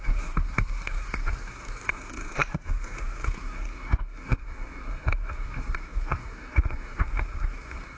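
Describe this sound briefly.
Dirt bike engine running as the bike is ridden over sand, its pitch rising and falling with the throttle. Heard through a helmet-mounted camera, with wind buffeting and frequent knocks and rattles from the bumpy ride.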